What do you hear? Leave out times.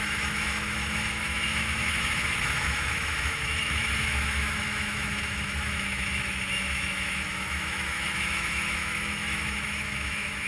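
Ski-Doo touring snowmobile running steadily at trail-cruising speed, its engine note rising and easing a little a couple of times, over a steady hiss.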